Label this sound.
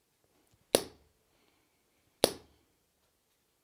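hammer on punch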